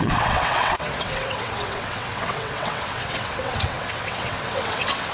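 Shallow stream running over stones, cut off abruptly about a second in. A quieter steady hiss with faint small crackles follows: duck meat frying in a wok over a wood fire.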